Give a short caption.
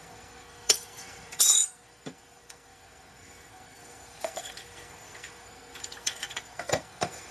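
Hands handling adhesive label strips at a breaker switch panel: backing peeled and labels pressed and rubbed into place, with scattered clicks, taps and short scrapes over a steady hum.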